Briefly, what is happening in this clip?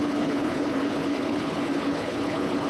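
CNC machine running: a steady mechanical hum with a constant low drone.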